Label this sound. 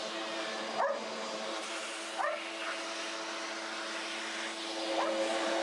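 dog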